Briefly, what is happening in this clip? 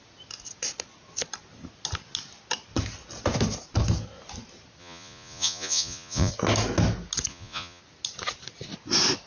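Irregular clicks, taps and rustles of objects being handled on a desk.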